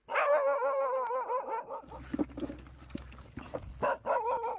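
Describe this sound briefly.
A litter of puppies and dogs barking and yipping while they squabble over a shared basin of food.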